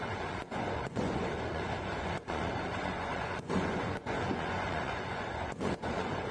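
Dense, continuous din of many fireworks and firecrackers going off across a city, recorded on a phone's microphone. The sound cuts out briefly about once a second.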